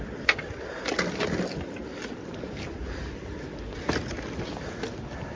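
Scattered sharp metal knocks and a short scraping clatter, several close together about half a second in, over a low steady rumble: a bicycle being hauled up out of the river.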